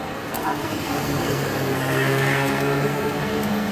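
A coach's diesel engine running close by: a steady drone with an even pitch that sets in about a second in and grows slowly louder.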